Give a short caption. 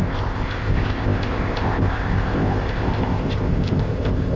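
Wind buffeting the microphone of a camera carried on a moving bicycle, a steady low rumble with a faint steady hum under it and a few light ticks.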